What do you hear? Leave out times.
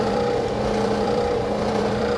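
Steady, even machine hum with a few constant low tones, the running drone of a restaurant kitchen's equipment.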